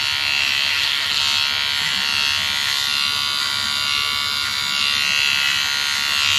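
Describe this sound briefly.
Small electric pet trimmer buzzing steadily as it clips the fur between a cat's paw pads.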